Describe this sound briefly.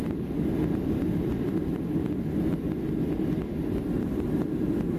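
Steady, deep engine and rolling noise inside the cabin of a Boeing 737-800 during its takeoff roll, with the CFM56 turbofans at takeoff power.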